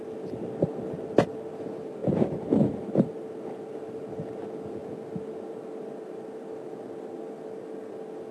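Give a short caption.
A steady, single-pitched hum with low background noise.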